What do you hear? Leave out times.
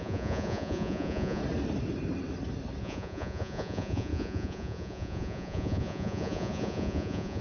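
Loaded ballast hopper cars of a freight train rolling past: a steady heavy rumble of steel wheels on rail, with wheels clicking over rail joints.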